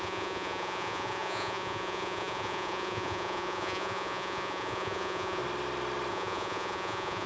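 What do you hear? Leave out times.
Yanmar YB251 mini excavator's diesel engine running steadily under hydraulic load as the boom and bucket dig into a gravel pile.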